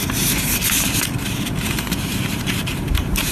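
A sheet of thin coloured paper being folded and handled by hand: crisp rustling with several sharp crackles of the paper.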